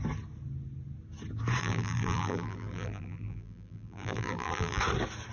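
Paperback book handled in the hands: its card cover flexes and its paper rustles in two spells, about one and a half seconds in and again, louder, around four and a half seconds in.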